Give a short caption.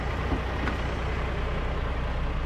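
Isuzu Giga concrete mixer truck's 14,250 cc diesel engine idling steadily.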